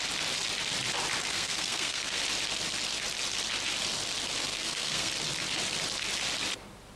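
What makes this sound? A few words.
rain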